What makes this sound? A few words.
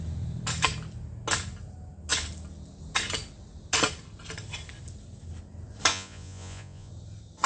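garden tool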